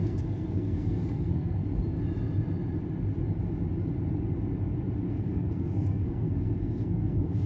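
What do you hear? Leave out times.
Steady low rumble of a car driving, heard from inside the cabin.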